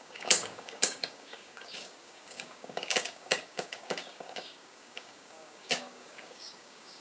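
Irregular sharp metal clicks and clinks as the steel spool valves and parts of a U-650 tractor's hydraulic control valve are handled and pulled from the valve body, with a few louder clinks spread through the stretch.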